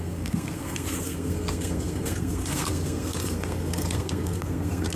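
Steady low machinery hum of an HVAC plant room, with scattered light clicks and taps and one sharper knock about half a second in as the perforated steel strainer basket from the chilled water line is handled.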